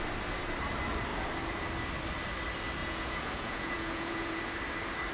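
Steady, even hiss of room ambience in a large stone prayer hall, with a faint steady high whine and a low hum that comes and goes.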